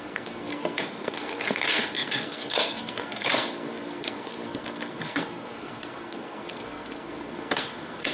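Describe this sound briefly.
Stiff clear plastic blister pack being pried apart and handled by hand to free a 2x2 puzzle cube: irregular sharp cracks, clicks and crinkles as the plastic flexes, with a few louder snaps.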